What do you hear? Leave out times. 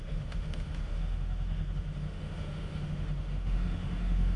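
Small plane's piston engine heard inside the cabin, coming on suddenly and running steadily.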